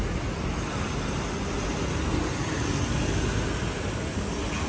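City street traffic: a car and then a van driving past close by, a steady rumble of engines and tyres.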